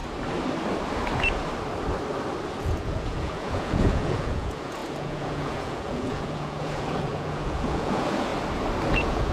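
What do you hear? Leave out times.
Sea water sloshing against the pier with wind buffeting the microphone: a steady rushing noise that swells in gusts, with three short, high clicks spread through it.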